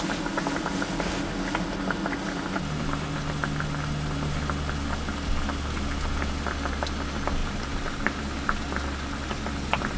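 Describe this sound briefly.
Hotpot broth bubbling at a boil in an electric hot-plate pot, a steady fine crackle of bubbles over a low hum, with a few light clinks of chopsticks and dishes.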